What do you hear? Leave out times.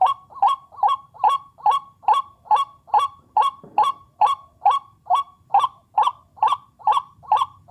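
White-breasted waterhen (ruak-ruak) calling.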